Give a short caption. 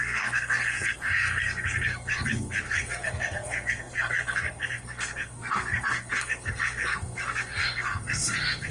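A flock of domestic ducks quacking and chattering in short, irregular calls, with a few louder quacks standing out.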